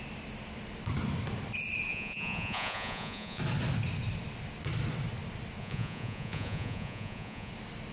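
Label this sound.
basketball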